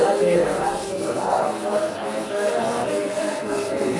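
Handheld whiteboard eraser rubbing across a whiteboard in repeated wiping strokes.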